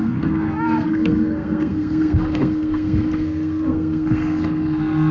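A small boat's motor humming steadily at one pitch, with scattered light clicks and knocks.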